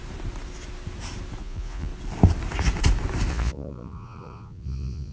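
Scratchy rustling and clicks, loudest in the middle, as a golden retriever puppy nuzzles an adult dog. It cuts off abruptly and is followed by a sleeping golden retriever's soft snoring breath.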